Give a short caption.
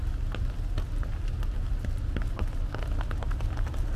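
Raindrops tapping on an umbrella overhead.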